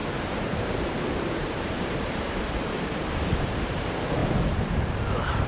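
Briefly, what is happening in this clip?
Whitewater of a class III river rapid rushing steadily.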